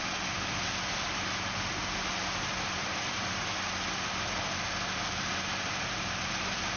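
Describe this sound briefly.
Small river ferry's diesel towboat engine running steadily under way, a constant low drone, with the rushing wash of the propeller wake.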